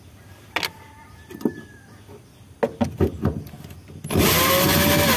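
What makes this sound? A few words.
cordless drill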